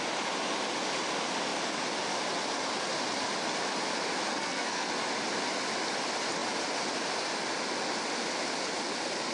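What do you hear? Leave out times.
River rapids rushing over boulders: a steady, even rush of white water that does not change.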